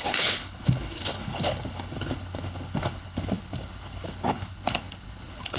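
Tape and construction paper being worked onto a milk carton by hand. A short tearing or snipping burst comes right at the start, then soft rustling and light taps as the tape is pressed down, with two sharp clicks near the end.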